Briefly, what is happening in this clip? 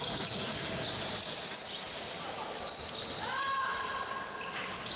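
Indoor basketball game: a basketball bouncing on a wooden court amid players' and spectators' shouting, with the echo of a large gym hall.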